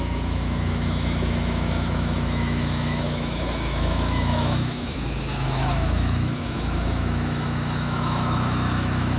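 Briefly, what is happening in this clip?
Engine-driven construction machinery running steadily: a constant low hum under a loud hiss.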